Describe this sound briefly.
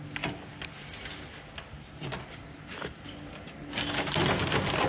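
Compost spilling out of a tipped-up wheelbarrow into a raised garden bed.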